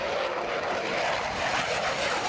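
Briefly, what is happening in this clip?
Fighter jet engines, F-16 Fighting Falcons among them, heard in flight as the jets pass and climb away: a steady rush of jet noise that changes abruptly several times as one pass gives way to another.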